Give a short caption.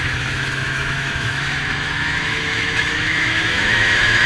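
Snowmobile engine and track running along a trail at speed, with a steady rushing hiss, the engine pitch rising and falling with the throttle.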